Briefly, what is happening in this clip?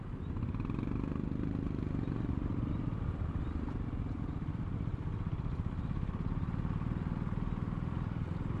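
A car driving on the road, with steady engine and road noise.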